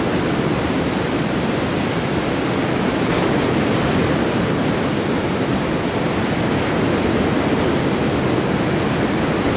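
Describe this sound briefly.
Ocean surf breaking on a beach.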